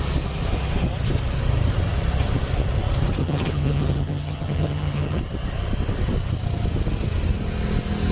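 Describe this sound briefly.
A large tour bus's engine rumbling steadily as the bus rolls slowly toward the microphone.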